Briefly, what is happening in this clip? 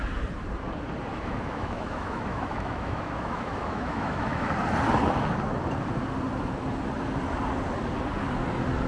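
Road traffic on the adjacent coastal road: cars passing one after another.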